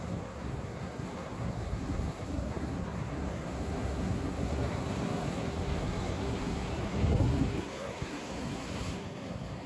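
Ocean surf: breaking waves and churning whitewater, a steady rush with wind on the microphone, swelling into a louder low surge about seven seconds in.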